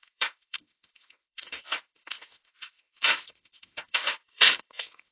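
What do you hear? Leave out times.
Scattered crinkles, rustles and clicks of a perforated plastic sprinkler pipe being handled and pressed against corrugated roof sheeting.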